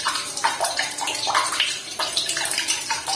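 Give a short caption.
Steady running water, splashing and gurgling.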